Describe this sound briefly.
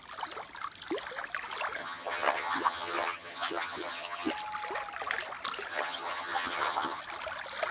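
Small wind-driven lake waves lapping and splashing close by in irregular little slaps, coming and going in swells.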